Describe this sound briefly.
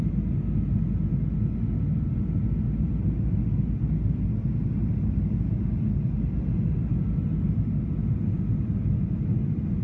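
Steady low rumble inside the cabin of a Boeing 737-900ER in flight: its CFM56-7B turbofan engines and the airflow over the fuselage, heard from a window seat over the wing.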